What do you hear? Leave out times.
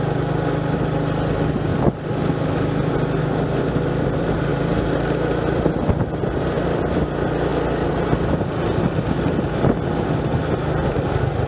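Motorcycle engine running steadily while riding.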